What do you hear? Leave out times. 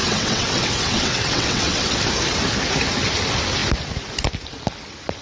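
Steady rushing of creek water.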